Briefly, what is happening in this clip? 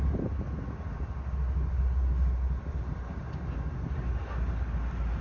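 Freight train's diesel locomotives rumbling past close by.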